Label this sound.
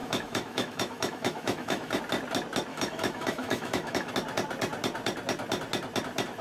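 power hammer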